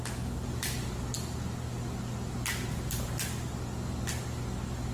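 Cooked lobster shell being cracked and snapped apart by hand: about seven sharp cracks at irregular intervals, over a steady low hum.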